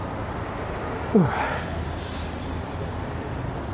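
Street traffic: a vehicle engine's steady low hum, with a short, loud sound falling in pitch about a second in and a brief hiss a little later.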